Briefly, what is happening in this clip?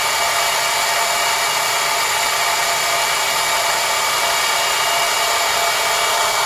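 Manual metal lathe turning down a crusher-machine shaft, running with a steady whine and the hiss of the tool cutting.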